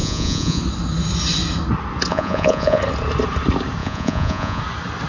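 A plastic bottle of sparkling water hissing for about two seconds as its cap is twisted open; the hiss stops suddenly. Then the water is poured into a glass, splashing and fizzing.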